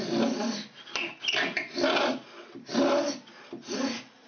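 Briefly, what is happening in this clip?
Lie-Nielsen No. 66 beading tool (a scratch stock) scraping flutes into a small strip of wood in repeated back-and-forth strokes.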